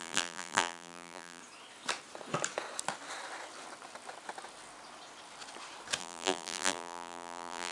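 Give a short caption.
A Jack Russell terrier pawing and scratching at a taped cardboard box: irregular clusters of sharp scratches and clicks on the cardboard with quieter gaps between.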